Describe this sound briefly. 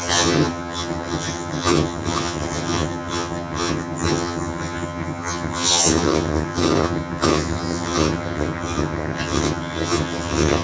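A person biting and chewing food close to the microphone.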